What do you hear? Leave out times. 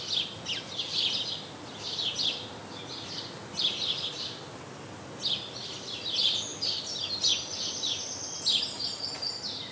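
Countryside birdsong over a soft steady background hiss.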